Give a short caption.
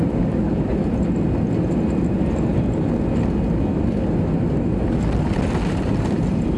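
Airbus A320's jet engines at take-off thrust heard from inside the cabin over the wing, a loud steady rush with a low rumble from the wheels on the runway during the take-off roll.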